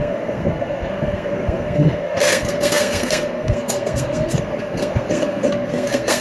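Crisps being eaten from a packet: the packet crackles and the crisps crunch in a run of sharp clicks starting about two seconds in. A steady hum runs underneath.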